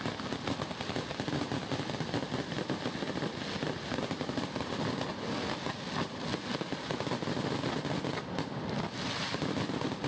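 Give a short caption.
Fireworks display going off: a dense, unbroken crackle of many rapid pops and bangs from bursting shells.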